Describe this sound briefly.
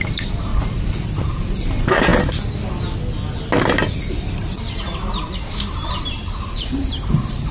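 Small taro corms being peeled and cut against a bonti blade, with scraping and scattered sharp clicks and knocks.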